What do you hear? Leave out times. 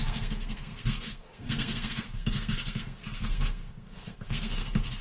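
Black charcoal pencil hatching quickly on toned paper, pressed hard to lay in a strong dark. The rapid scratching strokes come in runs.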